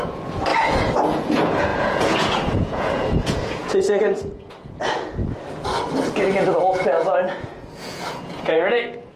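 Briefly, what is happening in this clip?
A socket on a long pipe breaker bar working a tight bolt through the deck overhead: a steady run of metallic clicks, creaks and clanks, the noise of the socket on the bolt.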